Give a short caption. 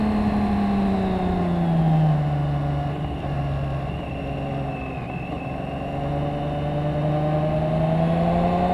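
BMW K1600GT's inline-six engine on the track, heard from on board.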